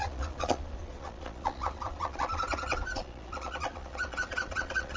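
Quick runs of short, high squeaks from the small rubber-tyred idler wheel of a VCR as it is turned by hand and rubbed on its rubber surface.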